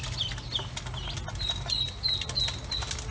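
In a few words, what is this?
ducklings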